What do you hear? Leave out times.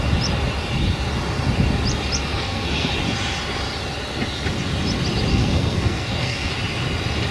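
Narrow-gauge steam locomotive 'Prince', Ffestiniog Railway No 2, working toward the listener with a coach, heard as a steady low rumble that swells and eases.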